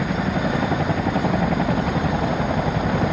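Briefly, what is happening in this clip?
Military helicopter running on the ground ahead of takeoff, engines and rotors turning with a steady, rapid chop of the blades.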